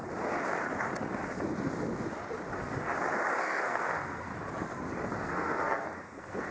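Wind rushing over the camera's microphone while skiing, with skis scraping over packed snow, the rush swelling and easing several times.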